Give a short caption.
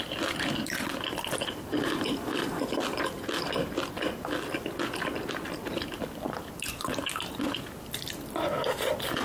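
Close-miked chewing and crunching of spicy papaya salad with crispy chili chips and chicken skin: a steady run of small crisp crunches.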